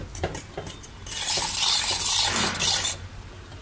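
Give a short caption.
A wire whisk stirring thick pudding in a stainless steel pot: scratchy swishing and scraping through the cream.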